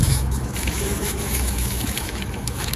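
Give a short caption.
Tissue paper and packing wrap crinkling and rustling as a new sling bag is unzipped and its stuffing handled.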